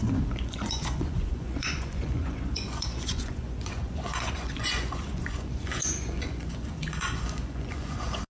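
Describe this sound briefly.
Metal spoon and fork clinking and scraping on ceramic dinner plates during a meal, with a handful of sharp separate clinks.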